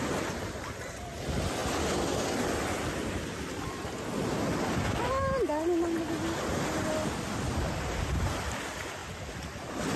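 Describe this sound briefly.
Surf washing up onto a sandy beach, its rushing noise swelling and fading as each wave breaks and runs up the shore, with wind buffeting the microphone in low rumbles.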